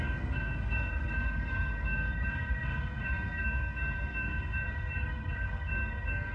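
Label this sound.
freight train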